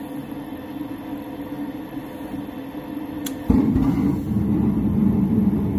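The draft inducer of a two-stage Goodman propane furnace hums steadily. About three seconds in, the gas valve clicks open and the burners light on low fire with a sudden low rumble of flame that carries on steadily.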